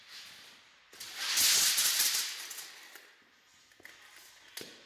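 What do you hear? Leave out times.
Two loud bursts of rustling, hissing noise.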